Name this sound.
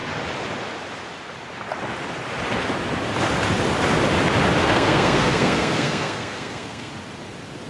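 surf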